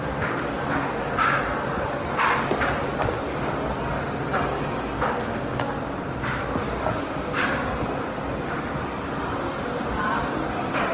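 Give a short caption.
Indistinct background voices over a steady room hum, with a few scattered sharp clicks and knocks.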